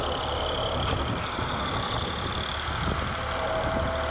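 Tractor's diesel engine running steadily as it pulls a trolley loaded with sugarcane, with a steady high-pitched tone heard alongside it.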